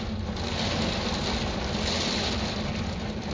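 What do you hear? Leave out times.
Storm surf breaking over shoreline rocks, mixed with rain: a steady, heavy rushing roar that swells and eases slowly with the waves.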